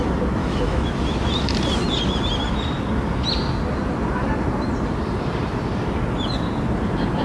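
Outdoor ambience: a steady low rumble of background noise, with small birds chirping briefly now and then.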